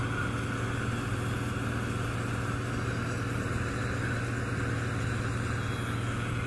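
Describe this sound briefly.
Massey Ferguson 850 combine running steadily under load as it harvests corn: a constant engine hum with the rush of the working machinery, unchanging throughout.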